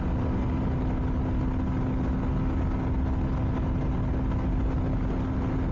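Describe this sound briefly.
Royal Enfield Guerrilla 450's 452 cc single-cylinder engine held at full throttle in fifth gear near top speed, about 150 to 160 km/h, its steady tone barely changing, under heavy wind rush on the microphone.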